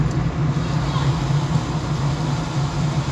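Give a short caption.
Car driving at low speed, heard from inside the cabin: a steady low engine and road hum.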